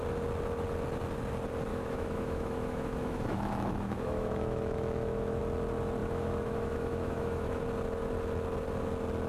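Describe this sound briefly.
Yamaha R7's 689 cc parallel-twin engine running through a TOCE full-system exhaust while riding.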